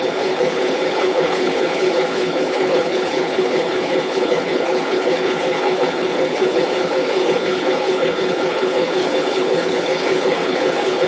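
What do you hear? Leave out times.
On30 narrow-gauge model train running on its track: a steady mechanical whir of the motor and gearing with wheel noise, unchanging throughout.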